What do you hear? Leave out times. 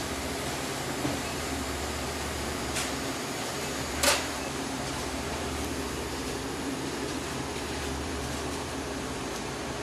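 Steady mechanical hum and rushing noise of machinery.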